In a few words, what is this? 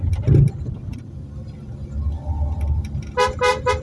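car horn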